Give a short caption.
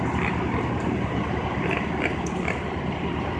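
Steady city-street noise of idling vehicles and traffic, with scattered faint clicks and knocks.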